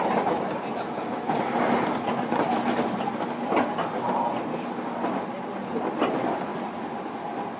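Inside a JR Kyushu 305 series electric multiple unit motor car under way: a steady hum from the traction equipment over the rumble of wheels on rail. A few sharp clicks come from the wheels crossing rail joints.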